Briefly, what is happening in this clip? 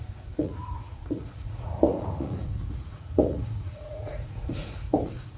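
Marker pen writing on a whiteboard: a series of short, faint pen strokes.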